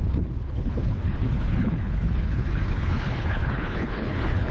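Steady low rumble of wind buffeting the microphone together with the road and tyre noise of a car driving.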